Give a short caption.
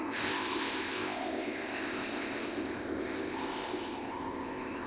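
Container freight train of flat wagons rolling past: a steady rumble and hiss of steel wheels on rail, with thin high wheel-squeal tones that come and go.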